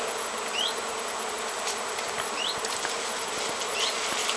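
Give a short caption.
Many bees foraging on flowers, a faint steady hum.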